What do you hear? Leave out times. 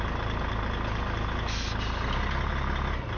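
A heavy vehicle's engine running steadily while its tyre rolls over plastic toys, with several sharp cracks and crackling snaps of the plastic breaking under the wheel.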